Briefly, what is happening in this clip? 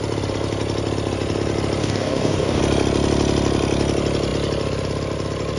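1956 Rhonson moped's small two-stroke engine running after a pedal start, its pitch shifting as it settles.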